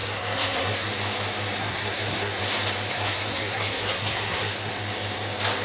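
Steady low electrical hum, with faint brief rustles and clicks of grocery packaging being handled and sprayed a few times.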